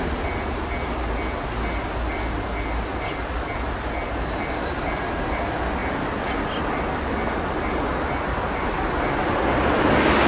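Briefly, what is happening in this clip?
Trackside ambience.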